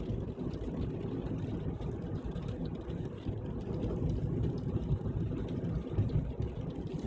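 Car running with a steady low engine and road rumble. A voice begins just before the end.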